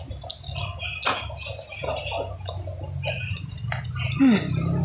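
Close-up eating sounds of a mouthful of rice and salted fish chewed with the mouth open: wet smacks and small clicks. A short falling vocal sound about four seconds in is the loudest moment, over a steady low hum.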